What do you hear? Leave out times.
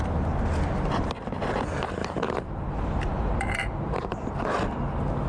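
Knocks, scrapes and rustles of something handled right at a phone camera's microphone, over a steady low city rumble.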